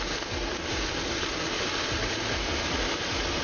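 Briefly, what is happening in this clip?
Frozen mixed vegetables and onion sizzling steadily in oil in a cast-iron camp-oven lid used as a frying pan, stirred with a spatula as their moisture cooks off.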